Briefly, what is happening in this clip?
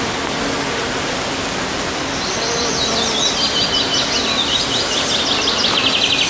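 Insects buzzing in a flower bed, a faint steady low hum.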